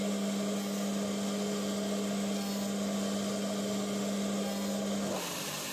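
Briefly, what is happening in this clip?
CNC wood lathe running, with the wooden blank spinning while a motor-driven cutting head machines it: a steady machine whine.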